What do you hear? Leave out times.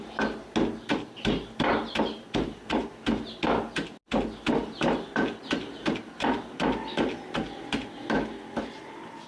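Mortar and wooden pestle (kundi-danda) pounding onions, green chillies and tomatoes into a coarse paste.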